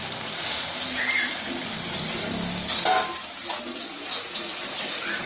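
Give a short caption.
Steady hiss of frying in a wok on a burner, with a metal ladle stirring and scraping against the pan.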